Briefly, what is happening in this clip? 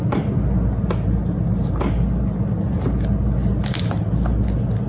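Paper being peeled and pressed onto a notebook page by hand.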